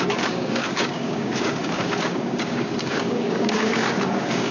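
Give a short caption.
Hot Wheels die-cast cars in blister-card packs being handled and flipped through on a display rack: irregular clicks, taps and crackles of card and plastic.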